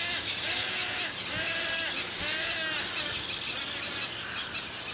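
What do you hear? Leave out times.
Roseate spoonbill chicks begging for food at the nest.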